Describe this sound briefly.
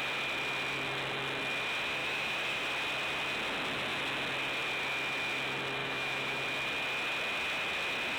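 Electric motor and propeller of a Hobbyzone Super Cub RC plane whining steadily in flight, heard from a camera on the plane under loud wind rush.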